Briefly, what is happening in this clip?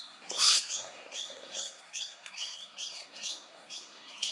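Parrots at a seed feeder, galahs among them, calling in short sharp squawks and chirps at irregular intervals.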